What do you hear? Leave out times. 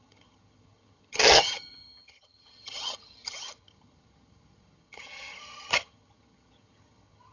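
Cordless power driver spinning motorcycle brake-disc bolts in short trigger bursts.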